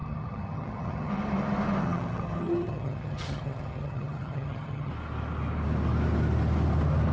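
Bus engine running steadily, with a short hiss of air brakes about three seconds in; the engine then grows louder as the bus pulls away near the end.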